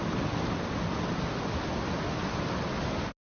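White-water mountain stream rushing over boulders: a steady, full rush of water that cuts off suddenly about three seconds in.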